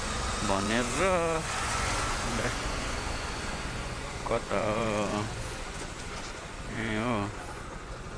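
Motorcycle running along a street at riding speed, a steady low engine and wind rumble, easing off over the last couple of seconds.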